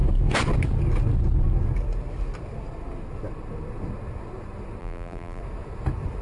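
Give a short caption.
Low rumble of a car on the move, as picked up by a dash cam.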